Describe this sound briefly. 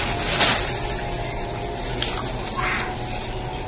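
Clear plastic bag crinkling and rustling close to the microphone.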